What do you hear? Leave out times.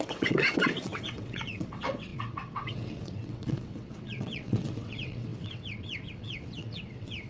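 Chicken chicks peeping: a run of short, high, downward-sliding peeps.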